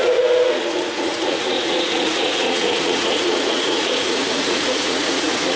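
A model train's chime whistle, several tones sounding together, cuts off about half a second in. It gives way to the steady rolling noise of O-gauge passenger cars running past on three-rail track.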